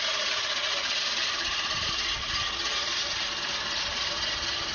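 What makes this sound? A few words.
reel mower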